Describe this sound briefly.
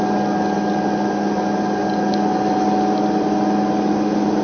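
LC Power AiRazor LC-CF-120 Tube 120 mm case fans running: a steady airy whir with a low, even hum.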